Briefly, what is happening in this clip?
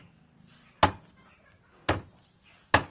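Cleaver chopping a tire track eel into pieces on a thick round wooden chopping block.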